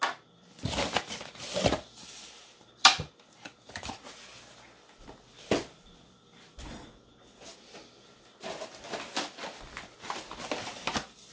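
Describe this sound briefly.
Plastic K-Cup coffee pods being set one at a time into the slots of a pod storage drawer: irregular light plastic clicks and clatter with handling rustle.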